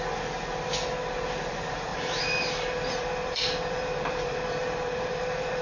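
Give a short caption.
FASTECH Ezi-SPEED BLDC motor switched on with a click and running with a steady hum of even pitch.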